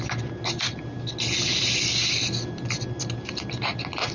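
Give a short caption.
Paper and a clear plastic sleeve handled on a table: faint crinkling and small clicks as an entry form is pushed down inside the sleeve.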